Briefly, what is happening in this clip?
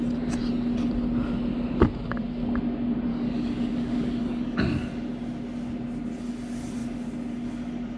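Overhead projector's cooling fan running with a steady hum, while a pencil traces on a pine board in short scratchy strokes.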